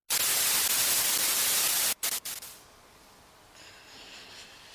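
Loud TV-static hiss of a video glitch transition effect. It cuts out for an instant just after it starts and stops about two seconds in, leaving only a faint background hush.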